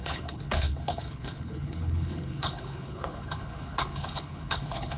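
Hands kneading wheat-flour dough in a stainless steel bowl: irregular light knocks and clicks as the dough is pressed and the bowl shifts, over a low steady hum.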